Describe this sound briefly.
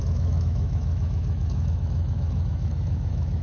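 1974 Ford F100's 360 V8 engine idling steadily.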